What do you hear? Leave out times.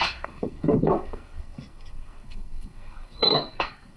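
Scattered knocks and clinks as a small zinc-framed stained-glass box and metal tools are handled and set down on a wooden workbench, with one sharp ringing clink late on.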